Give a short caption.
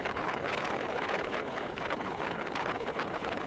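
Steady rushing wind on the microphone of a bike-mounted camera during a fast road-bike descent.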